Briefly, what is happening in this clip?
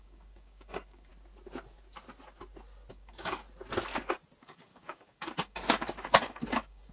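Irregular clicks, knocks and scrapes of hard plastic parts and hand tools as a Miele canister vacuum's casing is taken apart.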